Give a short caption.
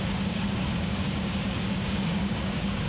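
General Electric J85 turbojet engines of jet funny cars running at the starting line. The sound is loud and steady, with no rise or fall in pitch.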